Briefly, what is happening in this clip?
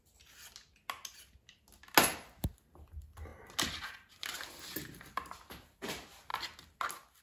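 Vegetable peeler scraping the skin off a mango in short strokes, the blade rasping through the peel.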